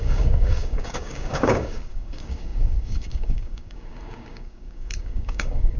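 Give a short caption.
Small hand-work sounds close to the microphone: wires and a spade connector being handled and crimped with a Vise-Grip hand crimping tool, giving scattered sharp clicks, rustles and soft knocks.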